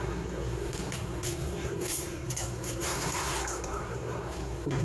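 Ridged loofah (angled luffa) being peeled with a blade: a series of short, irregular scraping strokes as the green skin comes off the gourd, with a dull knock near the end.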